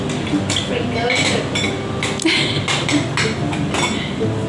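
Glass Petri dishes and their lids clinking against one another and the steel work surface as they are opened, filled with potato dextrose agar and closed, a scatter of light separate clinks over a steady hum.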